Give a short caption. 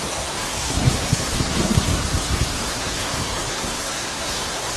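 Heavy rain pouring onto a flooded street, a dense, steady hiss, with a few low rumbles rising and falling through it.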